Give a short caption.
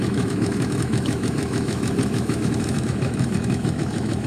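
Small boat motor running steadily, an even engine drone with no change in speed.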